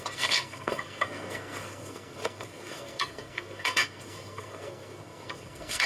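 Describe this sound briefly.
Irregular metallic clinks and clanks from a steel barrel-squeezing press being handled and adjusted, with some strikes ringing briefly.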